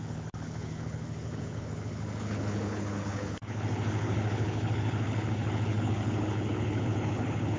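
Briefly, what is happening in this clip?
Tractor-driven wheat threshing machine running steadily with a low, even engine drone. The sound changes abruptly a few times.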